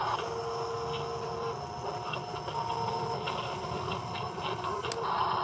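Huina RC dump truck's electric tipper motor and gears whirring as the dump bed lowers, with a steady motor whine. A louder, rougher gear whirr is heard at the very start and comes back near the end.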